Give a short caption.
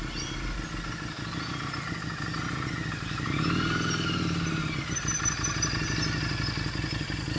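Motorcycle engine running as the bike rides around.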